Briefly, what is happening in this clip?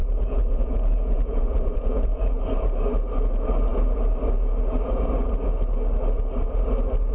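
Steady wind rush buffeting the microphone of a handlebar-mounted action camera on a road bike moving at speed, a continuous low rumble with road and tyre noise under it.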